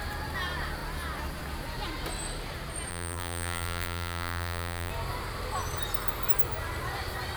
The end of the course the students leave school, Zoom H4n+ Soundman OKM II